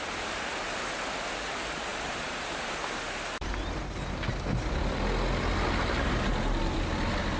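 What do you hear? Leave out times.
Rushing water of a river in flood, a steady roar of noise.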